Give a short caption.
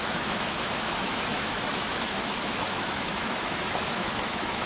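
Steady rushing of running water.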